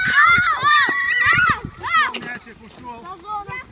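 Children shouting and calling out on a football pitch, with loud, high-pitched cries for the first two seconds, then quieter voices. A single sharp knock comes a little past halfway.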